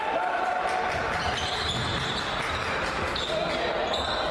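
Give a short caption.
Basketball game sound in an echoing arena: a ball bouncing on the court amid voices from players and spectators.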